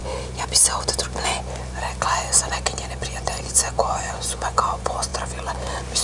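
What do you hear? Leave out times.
Two women whispering to each other in hushed, hissy bursts, over a steady low electrical hum.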